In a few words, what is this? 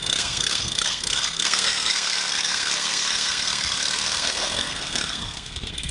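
ice auger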